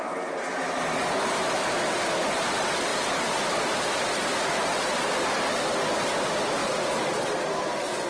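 A pack of NASCAR Sprint Cup stock cars with V8 engines passing at racing speed on the opening lap. The engine noise swells into a loud, dense wall of sound about a second in and eases slightly near the end.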